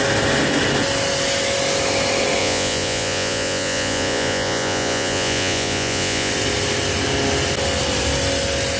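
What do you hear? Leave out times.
Pressure washer running steadily, its pump motor humming under the hiss of a high-pressure water jet spraying wet concrete.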